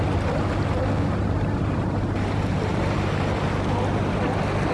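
Steady seaside background of wind and water with a constant low hum underneath.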